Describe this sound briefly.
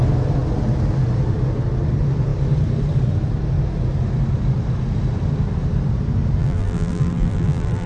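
Steady city road traffic: motorcycles and buses running past.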